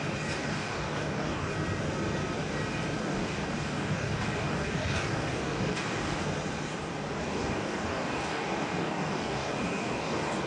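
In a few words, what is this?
jet engine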